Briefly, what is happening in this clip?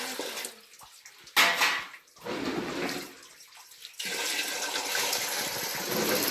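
Water pouring and splashing in four separate bursts with short pauses between them.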